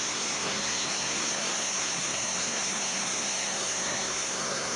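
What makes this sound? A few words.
waterfall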